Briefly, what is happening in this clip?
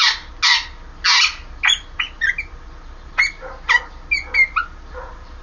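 Crimson rosella (Pennant's parakeet) calling.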